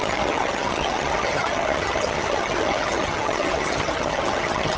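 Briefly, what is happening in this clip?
Spring water trickling steadily out of cracks in the rock into a shallow pool.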